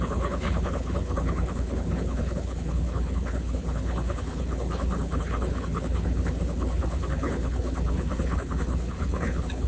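Fine-tip ink pen scratching on sketchbook paper in many short, faint strokes as small details of a drawing are inked, over a steady low hum.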